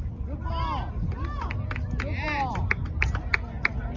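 People shouting across an outdoor soccer field, with wind rumbling on the microphone. A run of quick sharp clicks, about four a second, comes in the second half.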